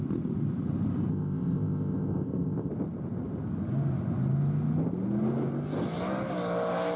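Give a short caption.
Lifted mud bog truck's engine rumbling low.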